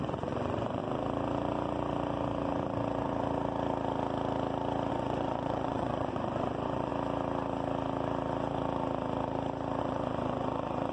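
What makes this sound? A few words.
go-kart engine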